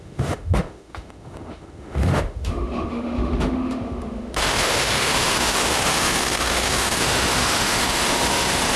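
Million-volt Tesla coil switching on about four and a half seconds in: its sparks make a sudden, loud, steady noise that drops a little about two and a half seconds later and keeps going. Before it starts, a few sharp knocks.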